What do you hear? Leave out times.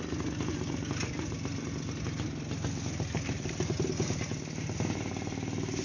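WSK two-stroke single-cylinder motorcycle engine running while it is ridden over rough forest ground, its note rising and falling with the throttle.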